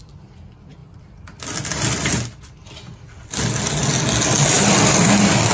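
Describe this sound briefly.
Black plastic oil drain pan dragged over cardboard and a concrete floor: rough scraping in three stretches.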